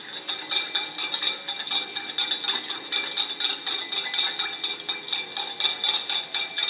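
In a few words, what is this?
whisk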